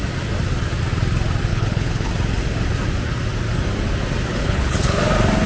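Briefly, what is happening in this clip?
Street traffic of passing motorbikes, tuk-tuks and cars.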